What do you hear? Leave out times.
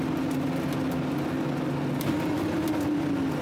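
Fire truck engine running, heard from inside the cab as the truck drives.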